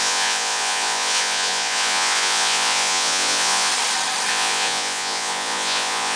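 Pressure washer running steadily: high-pressure water hissing out under a rotary surface cleaner as it is pushed over brick pavers, with an engine hum beneath.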